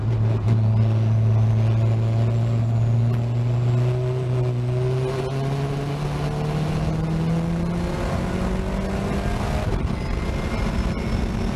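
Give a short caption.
Saloon race car heard from inside the cockpit, its engine at full throttle pulling up through the gears with rising pitch and brief breaks at two gear changes. A high whine runs along with it while the car is at speed.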